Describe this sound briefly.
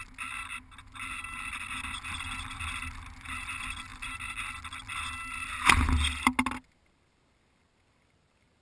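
Airflow rushing past a GoPro mounted on top of an RC glider in flight.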